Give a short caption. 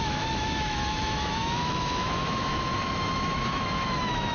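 QAV cinewhoop FPV drone in flight, heard through its onboard camera: the motors and ducted propellers whine steadily.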